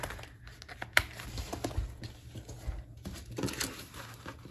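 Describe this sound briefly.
Paper banknotes and cash envelopes being handled: rustling and crinkling.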